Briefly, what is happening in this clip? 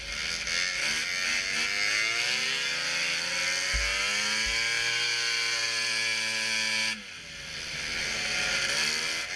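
Racing snowmobile's two-stroke engine at high revs over a steady hiss.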